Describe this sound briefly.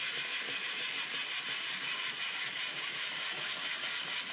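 A steady hissing noise.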